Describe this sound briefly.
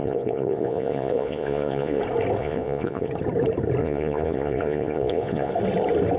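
Underwater sound of scuba divers breathing through their regulators: a steady bubbling, gurgling rumble.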